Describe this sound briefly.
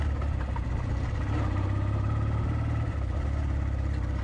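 Honda CD125T Benly's 125 cc air-cooled parallel-twin four-stroke engine running under way.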